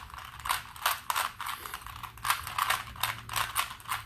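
Two Rubik's Cubes being scrambled by hand: quick twists of the plastic layers making a rapid, irregular clicking.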